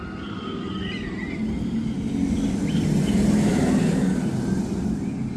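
A Fury 325 giga coaster train passing on its steel track: a rumble that swells to a peak about three and a half seconds in, then fades.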